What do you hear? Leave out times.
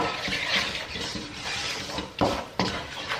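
Wooden spoon stirring and scraping a thick butter-and-flour roux around a non-stick pan, with a few sharp knocks against the pan.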